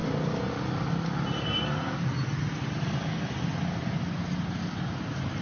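Steady street traffic noise with a constant low engine rumble.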